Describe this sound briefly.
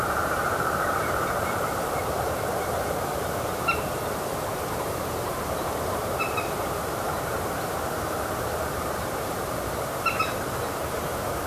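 Water birds giving short, honking calls, one at a time and irregularly about a dozen times, over a steady low background rush.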